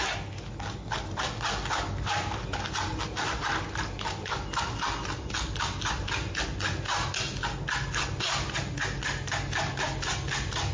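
Spoon scraping and tapping against a stainless-steel mesh strainer, pressing wet mustard-seed paste through into a steel bowl: a quick run of scrapes and clicks, several a second, over a low steady hum.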